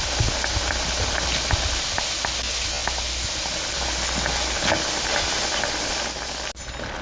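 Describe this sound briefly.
Rotis sizzling on a flat steel griddle, a steady hiss.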